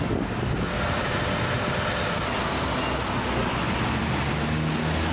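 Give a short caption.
Steady road traffic noise.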